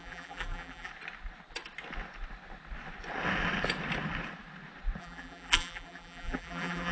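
Hands working a drive belt onto the drive pulley of a Honda HRX217 mower: quiet rubbing and scraping of belt and parts, with a few sharp clicks, the loudest about five and a half seconds in.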